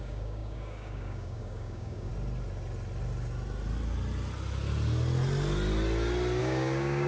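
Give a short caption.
Porsche 996's 4.0-litre flat-six engine running steadily.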